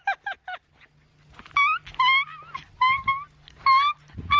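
Small dog whining and yipping in short high-pitched cries: a quick run of them in the first second, then a string of longer cries that bend upward.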